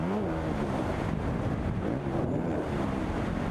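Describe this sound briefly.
Motocross dirt bike engine heard on board while ridden hard, its pitch climbing and dropping again and again as the throttle is opened and closed and gears change.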